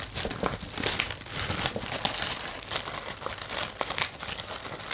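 Clear plastic packaging bag crinkling in irregular crackles as it is handled and pulled open.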